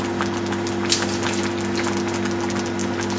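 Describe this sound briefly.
Thick chili simmering in a saucepan, with scattered small pops and spits of bursting bubbles over a steady low hum.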